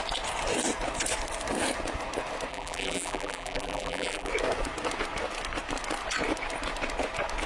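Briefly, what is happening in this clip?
Close-miked eating sounds: thick noodles in spicy broth being slurped and chewed.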